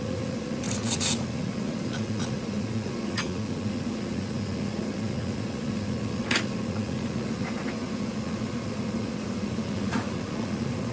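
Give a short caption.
A steady low hum of running equipment, with about a dozen scattered sharp clicks and knocks.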